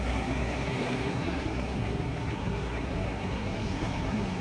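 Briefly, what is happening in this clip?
City road traffic: cars and motorcycles running past, their engine notes rising and falling over a steady rumble of tyres and traffic.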